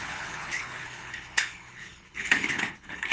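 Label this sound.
power drill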